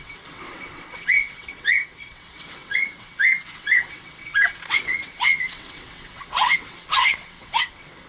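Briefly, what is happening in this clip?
Podenco hounds yelping in quick runs of high-pitched yelps, giving tongue as they work a rabbit's scent through the reeds.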